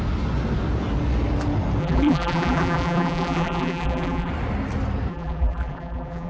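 Road traffic passing: a vehicle goes by, rising to its loudest about two and a half seconds in and then fading, over a steady low rumble.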